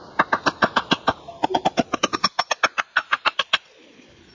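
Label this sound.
hatchet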